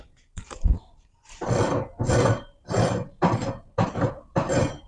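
A thump about a second in, then a hand sweeping across a plywood saw table in regular back-and-forth strokes, about two a second, rubbing over the wood.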